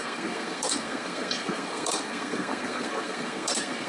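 Four faint computer mouse clicks, spaced irregularly about a second apart.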